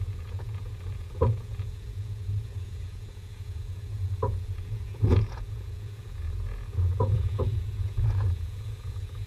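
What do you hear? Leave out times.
Jeep Renegade Trailhawk crawling slowly over a rutted dirt off-road course: a steady low rumble with irregular knocks and thumps as the body and suspension jolt over bumps.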